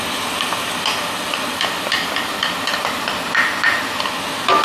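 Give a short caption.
Wooden spoon scraping cream out of a ceramic bowl into a cast-iron skillet: a scattered run of small ticks and taps.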